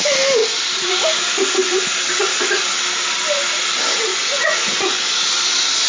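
Bathroom sink tap running steadily into the basin, a continuous hiss of water, with faint brief voice sounds over it now and then.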